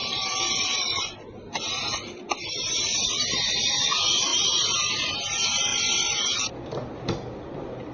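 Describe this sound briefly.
Toy locomotive's small electric motor and plastic gears whirring steadily at high speed as its wheels spin freely in the air.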